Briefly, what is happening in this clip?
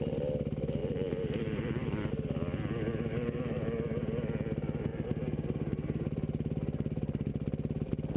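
Off-road dirt bike engines: a bike running steadily at a low, even pitch.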